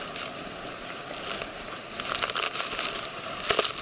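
Rushing wind and water noise from a tube being towed fast over choppy wake, with spray splashing against the camera in short bursts several times.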